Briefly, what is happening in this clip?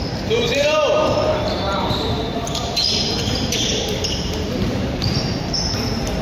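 Basketball being dribbled and bounced on an indoor court, with many short, high sneaker squeaks on the floor and players' shouts and calls.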